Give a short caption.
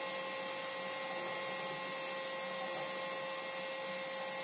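CNC machine's spindle running, engraving into an anodized aluminium brake caliper with a fine engraving bit.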